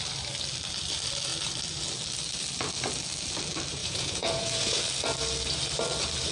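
Chopped onions sizzling steadily in hot sesame oil in a metal kadai. In the second half, a wooden spatula stirs them and knocks against the pan a few times, each knock ringing briefly.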